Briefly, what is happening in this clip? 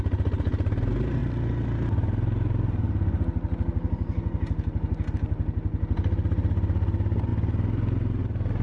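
Honda ATV's single-cylinder four-stroke engine running with an even low pulsing as the four-wheeler is ridden slowly, heard close up from the machine itself.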